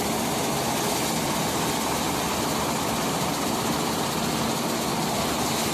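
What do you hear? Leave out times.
RAM-985 combine harvester running: a loud, steady mechanical drone of its engine and machinery.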